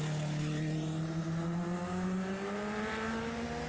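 Honda CBR sport bike's inline-four engine accelerating, its pitch rising steadily and smoothly through one gear.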